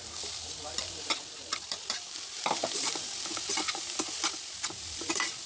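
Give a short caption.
A metal spoon scraping and knocking against a pan as grated cauliflower and chopped vegetables are stirred, with frequent sharp irregular clicks over a steady sizzle of frying.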